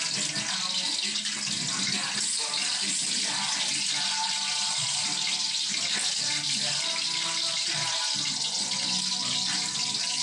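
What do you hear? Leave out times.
Steady sizzling of oil and food frying in a wok on a lit gas burner.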